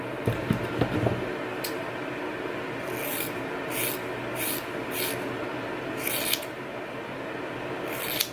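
Scissors snipping through a thick section of long hair: about six short, crisp cuts from about three seconds in, the last one near the end the sharpest. Before them, a few soft clicks and rustles of hands gathering the hair.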